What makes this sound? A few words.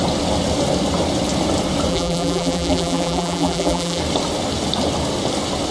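rain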